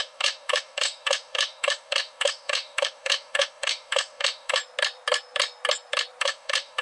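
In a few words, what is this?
clock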